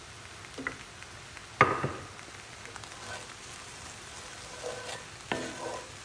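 Cottage pie filling sizzling in a frying pan while a utensil stirs it, knocking and scraping against the pan several times, the loudest knock about one and a half seconds in.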